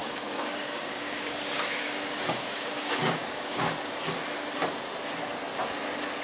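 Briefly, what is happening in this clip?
Steam locomotive hissing steam steadily.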